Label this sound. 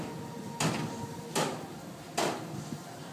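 knocking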